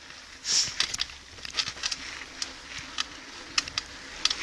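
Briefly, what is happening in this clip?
Mountain bike rolling fast over a dirt and gravel trail: steady tyre noise with frequent sharp clicks and rattles from the bike over bumps.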